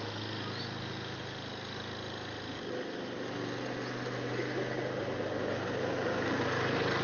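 Ride-on lawn tractor engine running steadily while towing sleds over snow, its note shifting slightly about two and a half seconds in.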